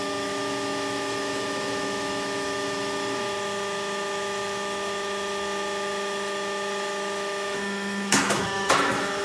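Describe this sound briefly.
Z purlin roll forming machine running with a steady mechanical and hydraulic hum. Four sharp metallic bangs ring out at irregular intervals.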